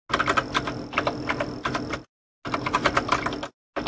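Typing on a computer keyboard: quick runs of keystrokes broken by short silent pauses, as a terminal command is keyed in.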